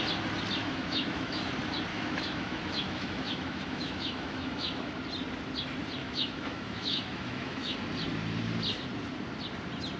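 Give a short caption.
Small birds chirping over a steady hum of street traffic.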